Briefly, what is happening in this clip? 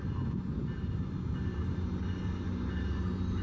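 Metrolink commuter train with a diesel locomotive approaching: a low rumble.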